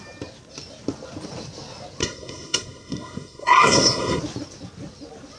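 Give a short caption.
Small clicks and taps of hands working with parts and a glue applicator on a workbench.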